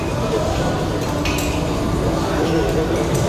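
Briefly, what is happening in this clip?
Barbell with bumper plates lowered from overhead to a rubber gym floor.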